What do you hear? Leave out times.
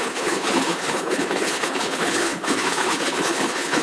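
Blendtec blender with a WildSide+ jar running its Smoothie program. The motor starts abruptly and churns frozen banana, frozen blueberries, apples and carrots with apple juice.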